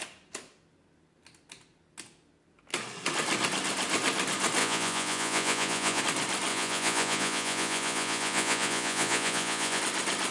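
A few separate clicks of keys and levers being set on a Friden ACG mechanical calculator. About three seconds in, the calculator starts running a division, and its gears and carriage keep up a rapid, even mechanical clatter.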